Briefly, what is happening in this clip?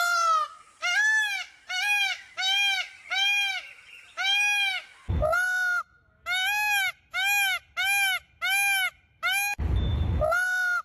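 Indian peacock calling over and over.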